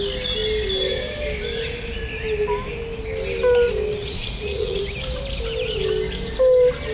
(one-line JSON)
{"title": "CHKO Dunajské luhy - Bombina bombina", "date": "2020-04-15 19:27:00", "description": "Enchanting calls of Bombina bombina at dusk. Thanks to Námer family and Andrej Chudý.\nRecorded with Sony PCM-D100", "latitude": "48.05", "longitude": "17.18", "altitude": "139", "timezone": "Europe/Bratislava"}